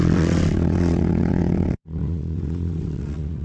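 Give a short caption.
Motorcycle engine running under way, its pitch rising and falling with the throttle.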